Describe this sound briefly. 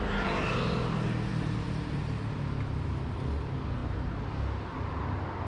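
Street traffic: vehicle engines running and passing close by, with a steady low rumble.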